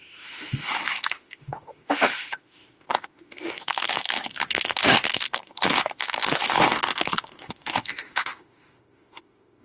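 Foil wrapper of a 2015 Bowman Chrome Jumbo pack of baseball cards being torn open and crinkled by hand, a dense crackling that starts just after the beginning and stops about eight and a half seconds in.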